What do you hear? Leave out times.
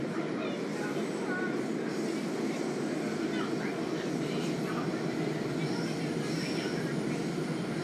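WMATA Kawasaki 7000-series Metro railcar running between stations, heard from inside the car: a steady rumble of wheels on rail, with faint high whines coming and going.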